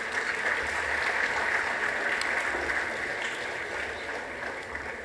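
Audience applauding: dense, steady clapping that slowly dies down over the last couple of seconds.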